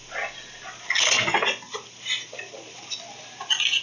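A few short, faint knocks and rustles of items being picked up and handled at a desk, the clearest about a second in and another near the end.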